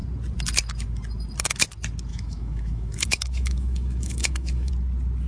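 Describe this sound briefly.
Kitchen scissors snipping through hard crab shell.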